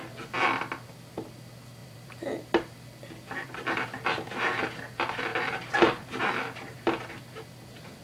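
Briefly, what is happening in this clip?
Skateboard wheel and metal truck parts handled by hand.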